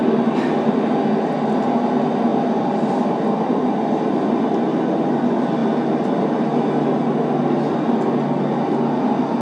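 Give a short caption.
Steady traffic rumble with a constant low hum, from the soundtrack of a roadside crime-scene video played back in the courtroom.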